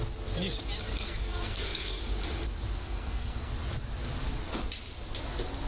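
Steady low rumble and rustle from a body-worn camera's microphone as the wearer walks, with faint voices under it.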